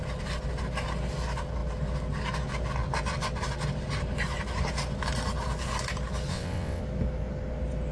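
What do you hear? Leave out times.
Paper stickers and planner pages being handled: irregular rustling and scratching of paper, with scattered sharp taps as stickers are peeled off their sheet and pressed onto the page, over a steady low hum.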